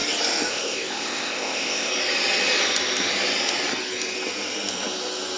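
Static hiss from the TablePro G2 Bluetooth speaker's FM radio, which is picking up no station. The hiss swells and shifts in tone as the speaker is turned about in the hand.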